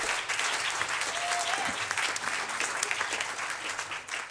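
Audience applauding, the clapping thinning and fading toward the end.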